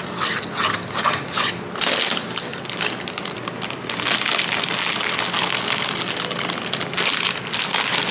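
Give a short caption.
Thick peanut-butter cookie dough being stirred and folded by hand in a stainless steel bowl.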